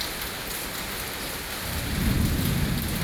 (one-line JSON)
{"title": "Beitou - Thunderstorm", "date": "2013-06-04 12:25:00", "description": "Thunderstorm, Sony PCM D50 + Soundman OKM II", "latitude": "25.14", "longitude": "121.49", "altitude": "23", "timezone": "Asia/Taipei"}